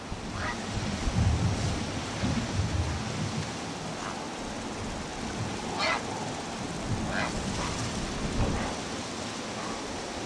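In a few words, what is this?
marsh ambience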